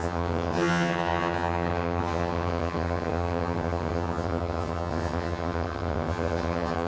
Helsinki, Finland - Central Rail Station - VR-